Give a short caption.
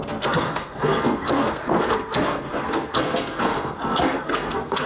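Try plane taking repeated diagonal strokes across a board.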